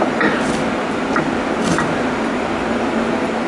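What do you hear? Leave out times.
A few light metallic clicks and small scrapes as steel bolts are handled and pushed into the holes of a mower deck by hand.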